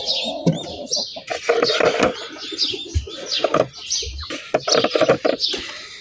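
Baby chicks peeping in a rapid run of short, high chirps, with a few sharp clicks and knocks as eggs are handled in a wooden nest box.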